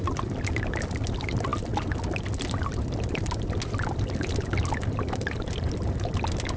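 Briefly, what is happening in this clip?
Liquid bubbling steadily in a cauldron: a dense, unbroken run of small pops and gurgles over a low, even wash.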